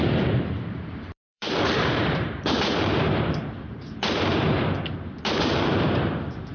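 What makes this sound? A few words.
pistol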